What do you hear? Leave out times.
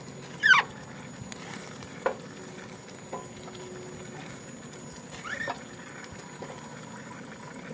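A utensil stirring meat and onions in a sac pan over a fire, with scattered clicks of the utensil against the pan over a faint steady sizzle.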